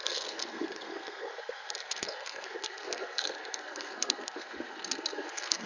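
Plastic gel pens clicking and rattling against each other and the asphalt as a hand moves them. There are a few sharp ticks over a faint hiss, and the loudest come a little past the middle.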